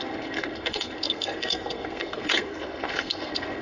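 Sharp metallic clinks and taps of hand tools and grinder parts being handled on a lathe, a handful of irregular clicks with the loudest about one second and two and a half seconds in, over a faint steady hum.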